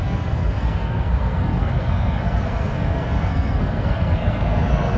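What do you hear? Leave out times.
Miniature railway train running on the track, a steady low rumble.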